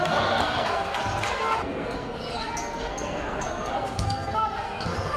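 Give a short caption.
Live game sound in a gymnasium: a basketball bouncing on the hardwood court and short high sneaker squeaks, over indistinct crowd and player voices that echo in the hall.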